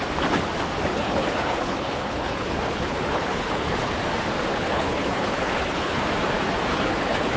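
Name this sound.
rushing water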